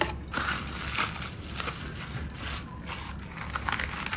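Plastic cling wrap crinkling and rustling in irregular bursts as hands stretch and press it around a platter.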